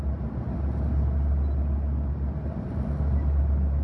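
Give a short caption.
Cabin drone of a Dash 8 turboprop heard from a window seat beside the engine: a steady, loud low propeller hum with a fainter steady tone above it.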